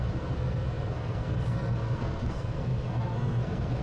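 A steady low mechanical hum and rumble.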